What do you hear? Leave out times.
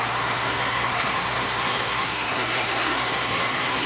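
Portable gasoline generator running at a steady speed, an even engine hum.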